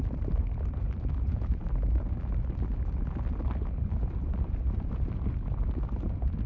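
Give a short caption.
Flowing lava: a steady deep rumble with scattered crackles and pops throughout.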